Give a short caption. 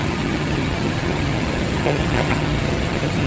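Hydraulic excavator's diesel engine running steadily while the boom and bucket work.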